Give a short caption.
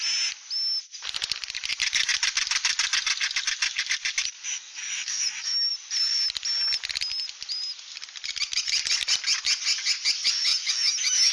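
Swiftlet calls from a 'suara inap' lure recording, the overnight-roosting call played in swiftlet houses to keep the birds there: dense, very rapid clicking chirrs with thin high twittering whistles.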